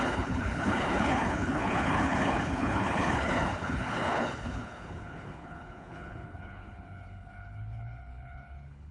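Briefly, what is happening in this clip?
Japanese railway level-crossing alarm ringing steadily.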